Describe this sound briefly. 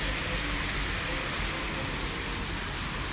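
Heavy rain pouring onto a flooded street and pavement.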